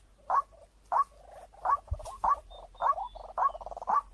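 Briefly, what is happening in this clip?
White-breasted waterhen calling.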